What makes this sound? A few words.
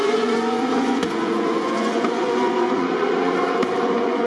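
race car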